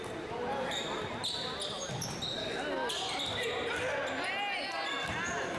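A basketball bouncing on a hardwood gym floor, with sneakers squeaking in short high chirps, busiest from about three to five seconds in, over spectators talking and calling out.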